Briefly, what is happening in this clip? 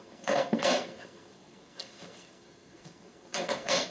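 Hand pop-rivet tool squeezed in short strokes to set blind rivets: metallic clicks and clacks in about six bursts.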